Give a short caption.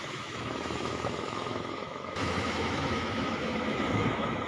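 Road traffic on a flooded street: vehicle engines and tyres running through water.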